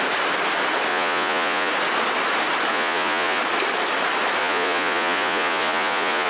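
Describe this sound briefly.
A small, partly frozen forest stream flowing and trickling over rocks and ice, a steady rushing babble. A few brief ticks stand out.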